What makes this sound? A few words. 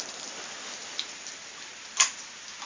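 rifle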